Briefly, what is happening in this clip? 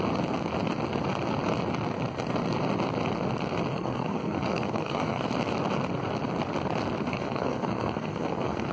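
Wind rushing over the microphone of a moving Suzuki AX100 motorcycle, with its two-stroke single-cylinder engine running underneath at a steady road speed. The noise is loud and even, without breaks.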